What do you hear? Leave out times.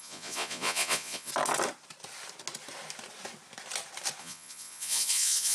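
Trading-card hobby box being opened by hand.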